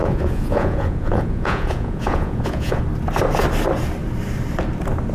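Irregular light clicks, taps and rubbing as a foam RC airplane wing panel is slid along its wing joiner tube and pressed into place against the fuselage.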